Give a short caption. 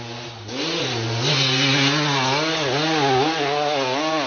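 KTM EXC 250 two-stroke enduro motorcycle engine revving hard under load on a steep climb, its pitch rising and falling quickly as the throttle is worked.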